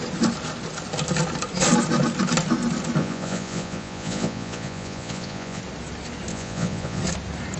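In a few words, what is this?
mouse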